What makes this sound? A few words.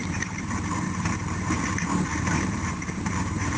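ATV engine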